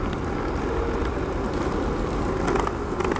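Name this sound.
skateboard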